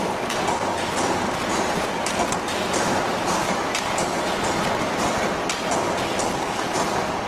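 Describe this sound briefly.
Brick-making machinery running: belt-driven press and mixer machinery making a steady mechanical din, with irregular sharp clacks and knocks on top.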